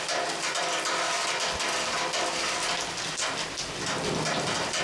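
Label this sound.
thunderstorm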